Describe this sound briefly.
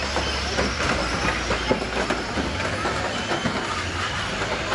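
A pack of radio-controlled derby cars running and bashing into each other, a busy clatter of plastic bodies knocking together, over a steady low hum and crowd chatter.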